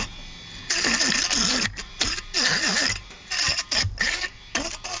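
Electric fish scaler running with its rotating head pressed against a fish's side, stripping and flinging off scales. It makes a rasping mechanical whir in several loud bursts, its pitch wavering up and down as the head bites.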